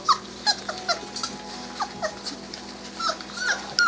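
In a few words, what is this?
puppy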